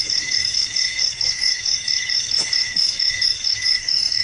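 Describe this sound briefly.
Night chorus of crickets and other insects: several steady, fast-pulsing trills at different pitches sounding together.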